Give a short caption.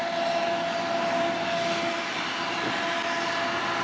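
Steady drone of two distant CN diesel locomotives hauling a freight train slowly under heavy load.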